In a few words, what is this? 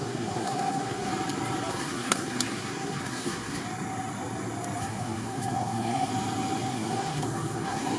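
background rumble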